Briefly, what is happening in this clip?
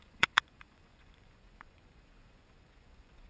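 Irregular sharp taps and rustling right at the camera.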